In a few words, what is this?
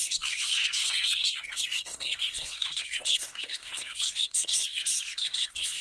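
budgerigar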